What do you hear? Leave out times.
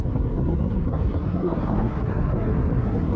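Strong wind buffeting the microphone: a steady, rumbling roar of gusts with no let-up.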